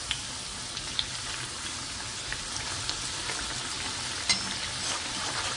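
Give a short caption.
Dill-leaf and onion pakora batter deep-frying in hot oil in a kadai.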